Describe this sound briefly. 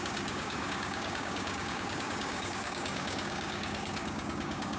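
Concrete mixer's engine running steadily with a very loud, even rhythm while its hopper is loaded with crushed stone.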